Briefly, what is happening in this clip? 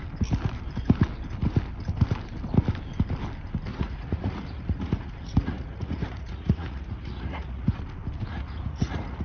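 A horse's hoofbeats on a dirt arena at a lope, a steady rhythm of soft thuds.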